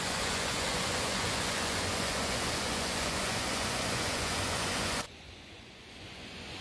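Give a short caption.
Steady rush of falling water from a waterfall and a small cascade over boulders.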